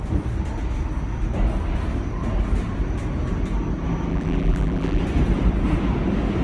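Pullman Standard R46 subway car running on the rails, heard from inside the car: a steady rumble of wheels and running gear, with scattered sharp clicks throughout.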